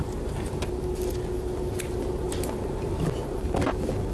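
Small clicks, clinks and knocks of metal and plastic parts as a fuel pump hanger assembly is handled and fitted together on a wooden workbench, with a few sharper taps near the end, over a faint steady hum.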